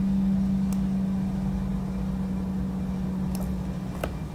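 A steady low mechanical hum, with three or four faint computer-mouse clicks.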